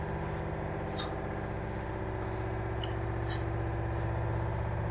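A hand working dry wheat flour in a stainless steel bowl: faint soft scratching and rustling, with one sharp click about three seconds in, over a steady low hum.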